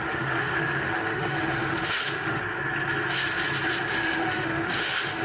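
Freightliner snow plow truck pushing through drifts: the engine runs under load with a steady hum while the front plow blade grinds and crunches through packed snow. Thrown snow spray hisses against the cab and the camera, stronger a little before two seconds in and again from about three to five seconds in.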